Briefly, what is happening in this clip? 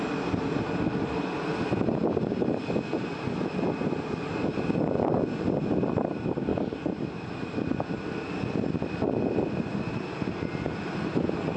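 Jet airliner engine noise at an airport apron: a continuous rushing sound with a faint steady high whine running through it.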